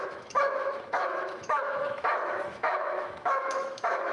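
A dog barking in a steady, even rhythm, nearly two barks a second: controlled threat barking on command at a decoy, holding the threat without going in to bite.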